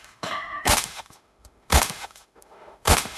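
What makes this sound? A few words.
shotgun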